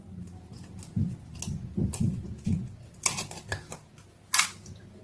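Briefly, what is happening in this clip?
An egg tapped and cracked against the rim of a ceramic bowl: a string of light taps and clicks.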